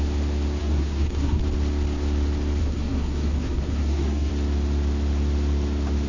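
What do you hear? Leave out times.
A jon boat's outboard motor running steadily under way, a constant drone that holds one pitch.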